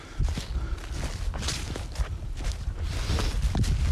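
Footsteps on dry fallen leaves and twigs dusted with light snow, at a walking pace of about two steps a second, over a low steady rumble.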